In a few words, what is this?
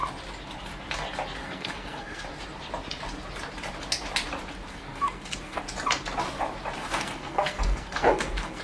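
puppy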